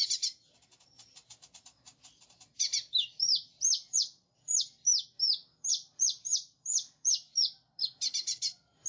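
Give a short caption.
Caged kolibri ninja sunbird singing.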